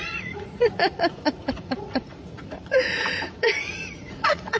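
A person laughing in quick rhythmic bursts, with high wavering squeals and a wheezy breath in about three seconds in.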